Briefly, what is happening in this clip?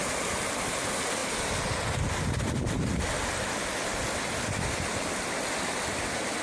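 Shallow river water flowing steadily over a rocky limestone bed and small riffles.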